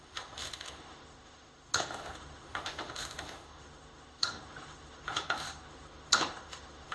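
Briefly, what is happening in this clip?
Irregular light clicks and taps of a hand tool against the metal housing of a Honda Civic electric power-steering rack as it is being taken apart.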